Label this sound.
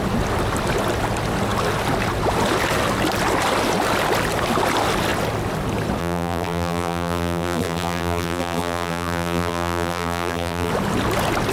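ship bow wave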